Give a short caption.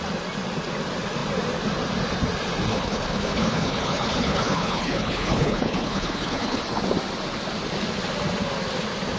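Off-road vehicles driving through a shallow river, their wheels churning and splashing the water, heard as a steady rush of water mixed with engine noise.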